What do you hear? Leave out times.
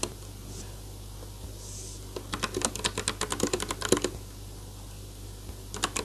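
Typing on a Logitech POP Keys mechanical keyboard with round keycaps: quick runs of key clicks with pauses between them.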